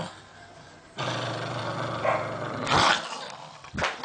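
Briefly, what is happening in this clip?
Small black-and-tan dog growling angrily with its teeth bared: two long, steady, low growls.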